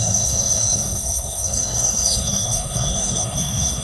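A vape cartridge on a 510 battery, set to its middle voltage, being drawn on in one long steady inhale. It gives a faint, high, thin whistle that wavers slightly in pitch.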